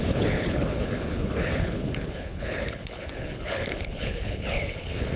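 Wind buffeting the microphone of a camera riding on a cyclocross racer at speed: a steady low rumble, with short rattling clicks from the bike jolting over the course.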